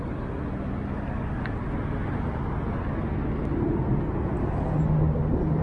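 Steady outdoor traffic noise from road vehicles, with a low engine hum growing louder in the second half.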